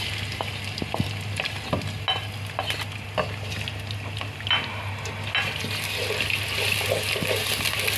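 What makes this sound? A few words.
frying onions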